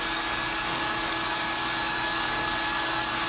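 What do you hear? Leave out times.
Water quench spraying onto a freshly induction-heated steel cross member as it turns inside the copper coil: a loud, steady hiss of spray, with a steady machine whine under it. This is the quench stage that hardens the heated surface.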